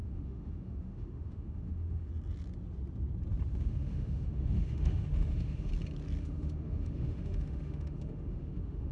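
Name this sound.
car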